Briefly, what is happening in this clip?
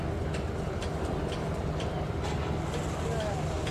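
Diesel engine of a lorry-mounted crane running steadily, a low even drone.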